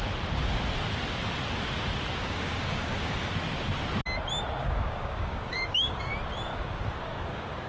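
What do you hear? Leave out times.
Outdoor field ambience with wind rumbling on the microphone.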